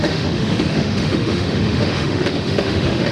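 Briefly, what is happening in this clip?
Covered hopper cars of a freight grain train rolling past at speed: a steady rumble of steel wheels on the rails, with scattered clicks as wheels cross rail joints.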